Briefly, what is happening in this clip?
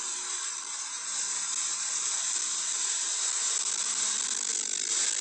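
Porsche 911 Carrera 4S (992) twin-turbo flat-six accelerating, its pitch rising.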